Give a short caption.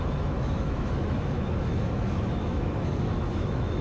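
Loud, steady engine-room din of a container ship's 62,000-horsepower main engine running at sea, with faint steady whines on top.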